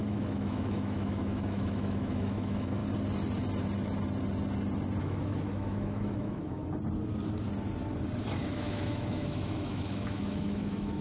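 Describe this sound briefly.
XCMG hydraulic excavator's diesel engine running steadily while the machine digs and swings crushed stone.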